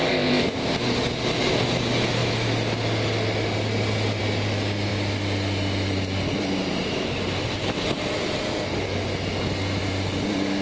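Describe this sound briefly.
Triumph motorcycle engine running at a steady speed while riding, heard as a constant drone under a rush of wind on the microphone.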